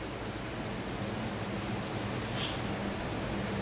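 A steady, even hiss of background noise with a faint low hum beneath it.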